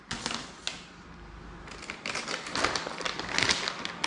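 A clear plastic bag crinkling and rustling as it is handled, with a few light taps in the first second. The rustling grows busier from about halfway through.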